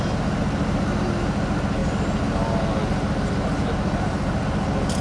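Heavy military diesel engine idling: a steady low rumble. A short click comes near the end.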